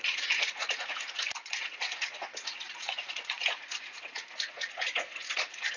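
About five ice cubes rattling inside a cocktail shaker shaken hard with a margarita's liquid, a fast, continuous clatter of ice against the shaker walls that eases off slightly toward the end.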